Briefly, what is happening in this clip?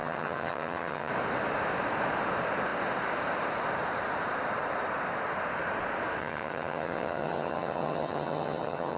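Ocean surf breaking on a sandy beach.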